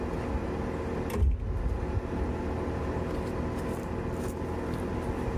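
Outdoor condenser of a 2-ton central heat pump running: a steady hum of the fan and compressor with several steady tones through it. There is one sharp knock about a second in.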